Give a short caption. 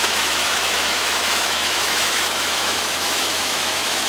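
Tyres of a Mercedes E 220d 4Matic rolling on a wet, slushy road: a steady hissing rush of tyre and water noise.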